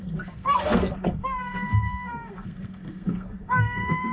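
Gull calling: a short rising-and-falling cry about half a second in, then two long, level calls of about a second each that drop in pitch at the end.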